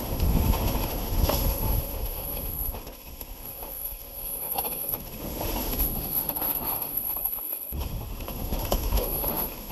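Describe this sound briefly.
Mountain bike rolling fast down a dirt trail covered in dry leaves: tyres on leaves and dirt, with the bike's parts rattling and knocking over bumps and a steady low rumble.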